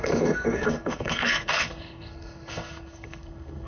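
Short snapping and scuffling noises as a small dog bites at a rubber shark hand puppet, a few sharp clicks among them, over a faint steady hum.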